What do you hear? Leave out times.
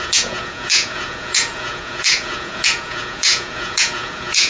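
Husky ratcheting PVC pipe cutter clicking as its handle is squeezed, the blade advancing one ratchet tooth at a time.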